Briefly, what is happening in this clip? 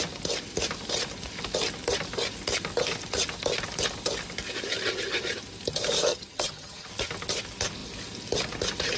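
Metal spatula scraping and clicking against a steel wok as minced garlic is stirred in oil, over a light sizzle.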